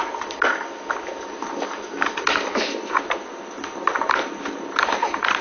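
Scattered light clicks, taps and rustles, irregularly spaced: hands fumbling a USB cable and connector at a laptop to plug in a phone, with handling noise on the camera.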